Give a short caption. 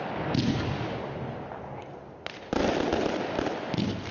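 Professional aerial firework display.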